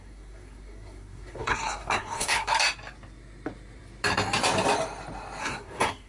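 Wooden spoon stirring and knocking against a stainless steel frying pan, in two bouts of clatter: one about two seconds in and a longer one from about four seconds in.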